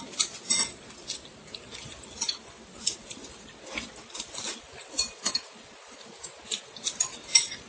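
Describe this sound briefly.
A ceramic soup spoon and chopsticks clinking and scraping against a soup bowl in short, irregular taps.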